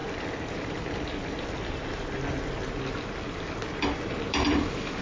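Buttered pav set down on a hot tawa and pressed flat by hand, giving a short sizzle about four and a half seconds in over faint, steady background noise.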